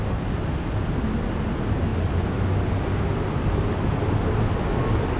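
Steady wind rumbling and buffeting on the microphone.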